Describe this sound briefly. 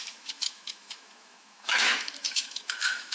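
Large plastic toy building bricks clicking and clattering as hands rummage through a pile of pieces and snap bricks and gear wheels together.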